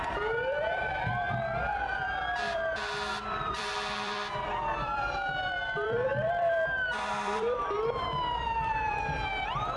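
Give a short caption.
Several emergency-vehicle sirens from fire and rescue vehicles sound together, out of step with one another, switching between long rising-and-falling wails and quick yelps. A few short blasts of an air horn cut in.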